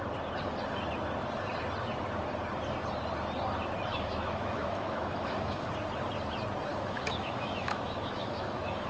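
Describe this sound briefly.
Steady distant city noise of traffic and fire appliances, with an emergency-vehicle siren sounding through it.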